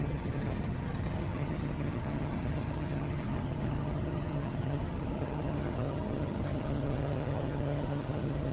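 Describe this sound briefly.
Friendship water taxi's engine running with a steady low drone as the boat moves alongside the dock.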